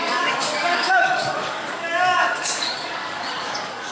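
A basketball bouncing on an outdoor court, a few separate thuds, under the background chatter of a crowd of spectators.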